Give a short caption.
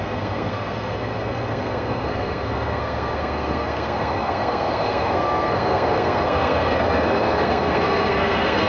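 KiwiRail DFB-class diesel-electric locomotives and passenger coaches rolling past close by: a steady diesel engine hum with wheel and rail noise.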